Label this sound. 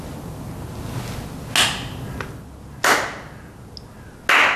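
hand clap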